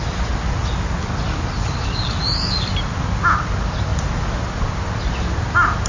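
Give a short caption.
Bird calls over a steady low background noise.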